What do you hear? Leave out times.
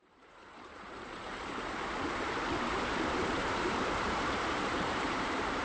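Water splashing and running steadily, the sound of pool bubblers and spillways.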